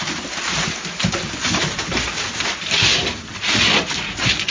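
Several young dogs play-fighting right at the camera, making short, irregular grunting noises. Newspaper rustles under their paws a few times.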